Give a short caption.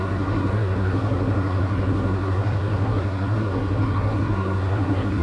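Diamond DA42-VI's twin turbocharged Austro AE300 diesel engines and propellers droning steadily in cruise, heard inside the cockpit: a deep, even hum with a few steady higher tones above it and no change in power.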